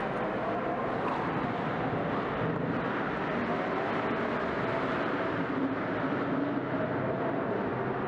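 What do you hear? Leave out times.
Lamborghini Aventador's V12 engine running in a steady, loud drone, its pitch wavering slightly.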